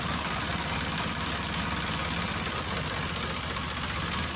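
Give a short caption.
Diesel tractor engine idling steadily.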